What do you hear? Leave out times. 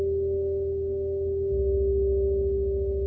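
Burmese triangular whirling gong (kyeezee) ringing on with one sustained pitch after being struck, its level slowly swelling and fading as the gong turns.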